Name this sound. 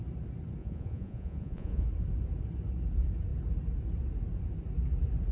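airplane engine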